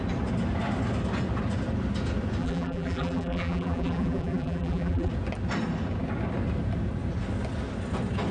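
Freight train's covered hopper cars rolling by, a steady loud rumble of steel wheels on rail with scattered sharp clicks and clanks from the wheels and couplings.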